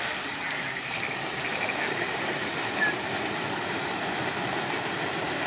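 Steady rushing hiss of many fountain water jets spraying up and splashing back down onto a lake.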